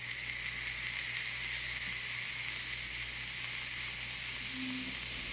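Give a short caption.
Concentrated sulfuric acid dehydrating table sugar in a glass beaker.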